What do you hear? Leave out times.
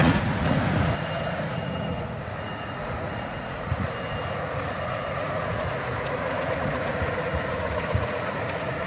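Scania R520 truck's V8 diesel engine running as the truck drives up and manoeuvres.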